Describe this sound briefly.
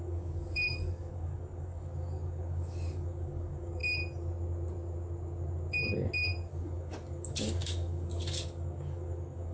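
Control-panel keypad of a CNY computerised embroidery machine beeping as its buttons are pressed.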